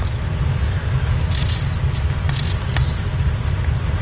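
Small craft pieces being handled on a work surface: a few brief, faint rustles and clicks over a steady low hum.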